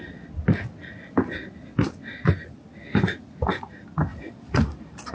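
Footsteps going down a trail of steps, about two a second, each footfall short and sharp.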